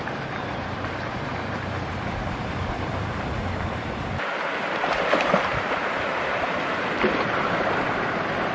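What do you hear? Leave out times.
Steady outdoor hiss with a low hum.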